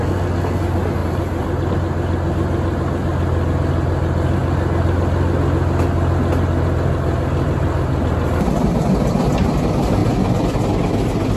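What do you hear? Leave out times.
Fowler diesel shunting locomotive's engine running, heard from its footplate.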